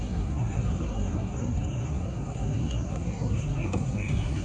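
Outdoor background: a steady low rumble with a few faint, short high chirps around the middle, and a sharp click near the end.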